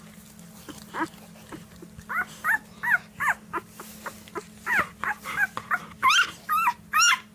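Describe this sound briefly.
Newborn chocolate Labrador retriever puppy whimpering and squeaking: a few isolated squeaks.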